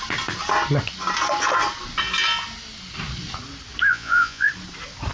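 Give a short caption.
Bhotia dog eating from a steel bowl.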